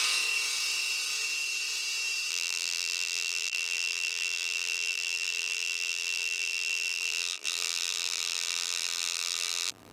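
Matsson Zetterlund VF600 milling machine cutting a cast iron part with an end mill: steady hissing cutting noise with a thin high whine. It breaks off for an instant twice and stops abruptly near the end.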